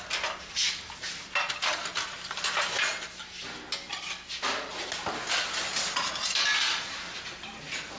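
Dishes and utensils clattering as they are handled, in a rapid, irregular run of clinks and knocks.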